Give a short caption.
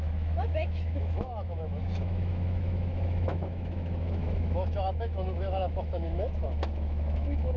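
A small propeller plane's engine and propeller droning loudly and steadily inside the cabin.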